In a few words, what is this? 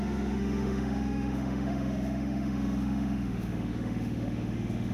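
SUV engine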